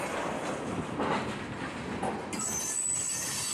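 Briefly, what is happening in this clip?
Freight cars, mostly tank cars, rolling slowly past on steel wheels as the train is shoved from behind, with clacking over the rail joints.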